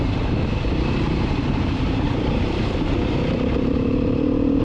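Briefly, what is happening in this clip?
Engine of an off-road vehicle running under way, its pitch rising and falling repeatedly as the throttle and speed change.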